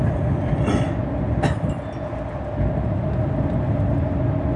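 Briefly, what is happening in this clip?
MAN shuttle bus cruising through a road tunnel, heard from inside the cabin: steady engine and tyre noise with a constant hum.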